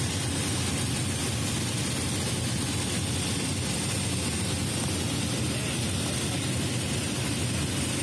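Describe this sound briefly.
Steady drone of a light propeller aircraft's engine and propeller heard from inside the cabin, deep and unchanging, with a thin high whine above it.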